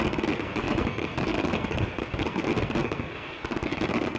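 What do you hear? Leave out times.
Fireworks finale: a dense, rapid barrage of aerial shell bangs and crackling, over a steady high-pitched hiss of ground fountains that slowly drops a little in pitch.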